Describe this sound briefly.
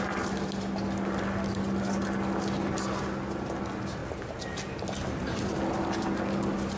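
Outdoor ambience with a steady low hum and scattered sharp clicks and taps.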